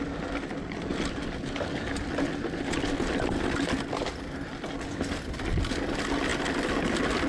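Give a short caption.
Mountain bike being ridden over a rough dirt trail: tyres crunching on the ground, with the bike rattling and knocking over bumps, and a steady hum underneath.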